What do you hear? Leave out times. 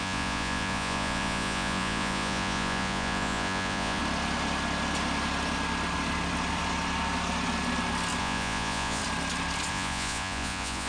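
Berco snow blower and John Deere Gator engines running steadily while clearing snow.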